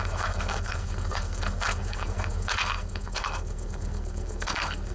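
Hands fiddling with a small object: scattered short scratches and clicks, with a few louder ones near the middle and near the end, over a steady low hum.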